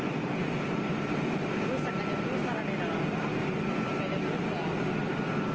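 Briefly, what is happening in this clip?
Large electric water pump sets running in a pump house.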